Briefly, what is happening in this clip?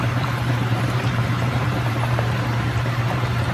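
Sinigang broth bubbling at a simmer in an enamelled cast-iron pot.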